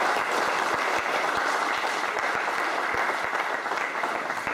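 Audience applauding: dense, steady clapping from a crowd.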